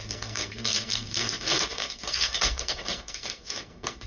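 Football trading cards being flipped through and handled on a table: a quick run of papery clicks, slaps and rustles of card stock, over a faint low hum for the first second or so.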